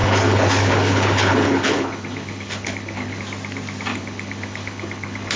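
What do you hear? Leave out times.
Ardo A 500L front-loading washing machine in the wash phase of a 60° cotton programme.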